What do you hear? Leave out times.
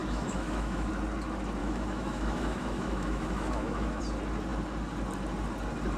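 Steady drone of a trolling fishing boat underway, its engine running under a heavy fluttering rumble of wind buffeting the microphone.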